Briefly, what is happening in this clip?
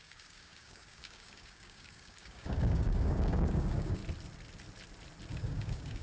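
Steady rain.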